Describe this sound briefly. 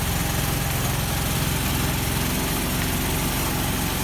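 All-terrain vehicle's engine running steadily as it drives along a muddy, rutted track, heard from inside its cab: an even, unbroken engine note.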